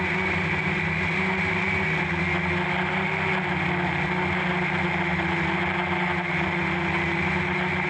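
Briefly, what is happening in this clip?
Quadcopter drone's electric motors and propellers heard up close from on board.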